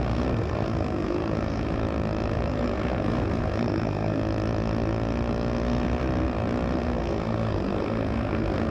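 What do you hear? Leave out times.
Cage kart's racing engine running hard at race pace, heard from on board, its pitch rising and falling repeatedly as it speeds up and slows down around a dirt oval.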